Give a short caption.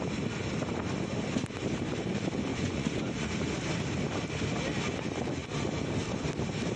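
Indian Railways express train running at speed, heard from on board: a steady, loud rumble and rush of noise with a few faint clicks.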